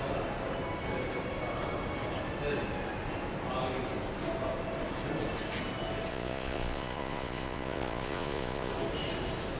Securitas Sicherheitsdienst (Aviation), Flughafen Frankfurt am Main, Frankfurt am Main, Deutschland - Expulsion from the Airport
Nearly no one is waiting, but at least some are in this empty lobby of the airport, close to the entrance of Terminal 1, B. A man is asking for money, he asked me already at the main train station in Frankfurt and at the train station of the airport (hear there), now the securities recognise him and tell him to leave. Arount 3:40. They are whisteling, "Guten Tag der Herr, was machen Sie" "Nix".